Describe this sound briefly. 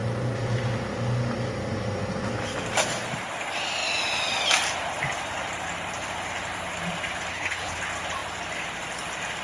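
Outdoor ambience.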